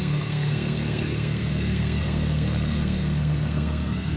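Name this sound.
vehicle engine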